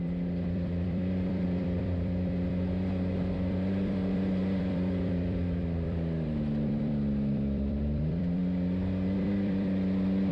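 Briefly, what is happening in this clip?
Side-by-side UTV engine running at a steady speed, its pitch dropping as the throttle eases off and climbing back as it accelerates.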